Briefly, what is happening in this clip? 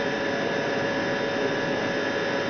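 An engine running steadily on a test bench in an engine test cell: a continuous mechanical hum with several constant tones.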